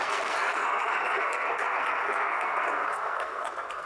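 Audience applauding: many hands clapping steadily, easing off slightly near the end.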